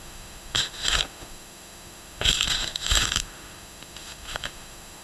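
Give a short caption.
Muffled underwater clicks and crunching knocks picked up through the sealed housing of a Water Wolf underwater fishing camera as it swings and spins on the line.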